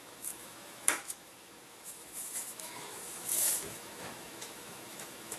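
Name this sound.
wood handling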